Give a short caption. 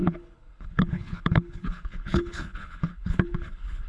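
Boots walking on a gritty concrete floor.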